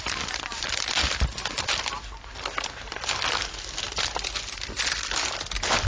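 Clear plastic garment packaging crinkling and rustling in irregular crackles as children's clothes are unpacked and handled.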